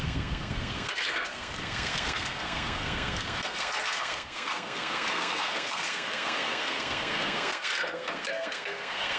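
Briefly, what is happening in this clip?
Cab sound of a DR class 50 steam locomotive: a steady roar and hiss of the coal fire and steam, with heavy storm wind.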